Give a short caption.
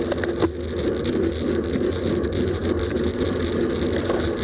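Steady, loud rush of wind and road noise from a racing bicycle at speed, with no break.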